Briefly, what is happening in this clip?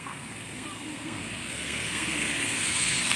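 Traffic on a wet road.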